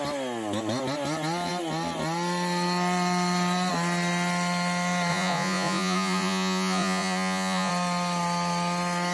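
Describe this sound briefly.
Two-stroke chainsaw running at high revs with a steady tone.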